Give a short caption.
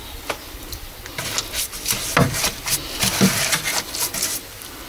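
A large whitewash brush scrubbing lime wash onto rough wooden boards.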